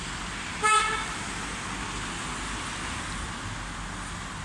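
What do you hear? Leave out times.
Steady road traffic noise from passing cars.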